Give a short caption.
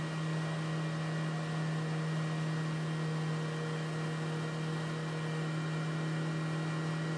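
Small CNC router spindle running steadily as its bit engraves a carbon fiber plate.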